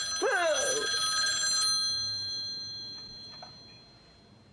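Telephone bell rings once for just under two seconds, its tone dying away over the following seconds. A short cry, falling steeply in pitch, sounds over the start of the ring.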